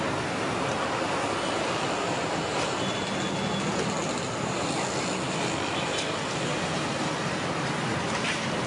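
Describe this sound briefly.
Steady hiss of bondas deep-frying in a large iron kadai of oil, mixed with street traffic noise and a few brief horn toots.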